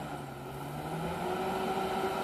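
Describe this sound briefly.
Komatsu D68ESS crawler dozer's diesel engine running hard while the blade pushes earth. The engine note dips and recovers several times as the machine takes load.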